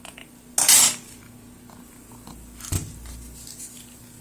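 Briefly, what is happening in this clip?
Sharp clicks and clinks from handling a power adapter's circuit board while a soldering iron works its solder pads: four separate knocks.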